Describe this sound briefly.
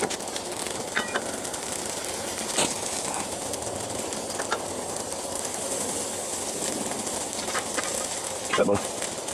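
Bacon, sausage links, pancakes and vegetable hash sizzling on a Blackstone flat-top griddle, with a few sharp taps and scrapes of a metal spatula on the steel.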